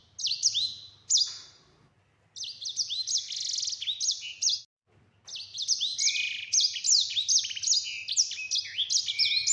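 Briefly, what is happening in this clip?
Caged sanger finch singing: long, fast, high twittering phrases full of rapid trills, in several bouts broken by short pauses.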